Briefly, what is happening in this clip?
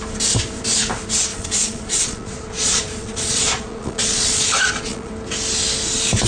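Felt-tip marker writing on a flip-chart board.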